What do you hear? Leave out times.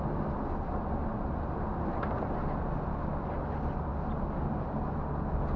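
Scania bus cruising on a highway, heard from inside the driver's cab: a steady low engine drone mixed with road and tyre noise.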